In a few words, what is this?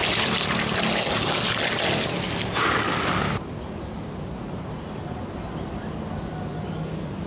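garden hose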